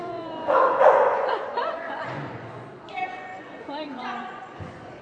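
A small dog barking at intervals as it runs an agility course, with the loudest bark about a second in.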